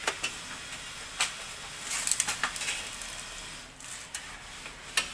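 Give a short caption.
Irregular light clicks and taps, some in quick little clusters, from hands handling plastic strips against an LCD panel's glass and metal frame.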